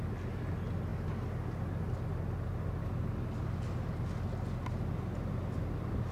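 Steady low drone of ships' diesel engines idling in the harbour, an even hum with no change in pitch.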